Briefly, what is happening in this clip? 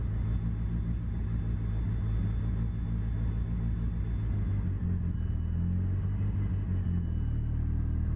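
Turbocharged 4G63 inline-four of a first-generation Eagle Talon started with the key: a steady whine from the fuel pump running with the ignition on.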